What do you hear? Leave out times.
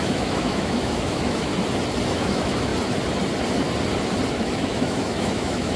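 Steady rushing of a mountain stream.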